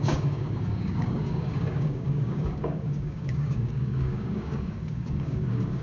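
A Shiba Inu's body sliding over hallway carpet as it is pulled along on its leash: a continuous, uneven low rubbing rumble, with a few light clicks.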